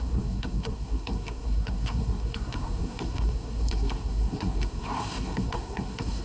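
A quick run of light, sharp clicks inside a car's cabin, about three a second and fairly even, over a faint steady hum.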